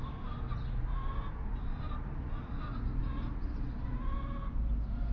kehmen, ambience and church bell
Nearby the church on a sunday morning. Some hen cackle, a tractor passes by, a man loads some buckets on a wagon and the half past bell of the church.
Kehmen, Umgebung und Kirchenglocke
Neben der Kirche an einem Sonntagmorgen. Einige Hennen gackern, ein Traktor fährt vorbei, ein Mann lädt Eimer auf einen Wagen und die Kirchglocke läutet zur halben Stunde.
Kehmen, ambiance et cloche d'église
A proximité de l’église, un dimanche matin. Des poules caquètent, un tracteur passe, un homme charge des seaux sur un charriot et la cloche de l’église sonne la demie.
Project - Klangraum Our - topographic field recordings, sound objects and social ambiences